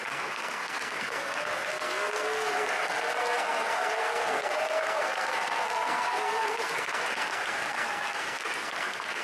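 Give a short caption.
Audience applauding steadily.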